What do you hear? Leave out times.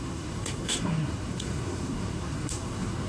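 Meat sizzling on a charcoal grill, with a few sharp metallic clicks and taps scattered through it, over a steady low hum.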